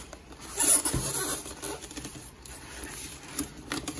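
Cardboard boxes being handled: a laptop's inner box scraping and rustling as it is slid out of its outer shipping carton, with a thump about a second in and a few sharp knocks near the end.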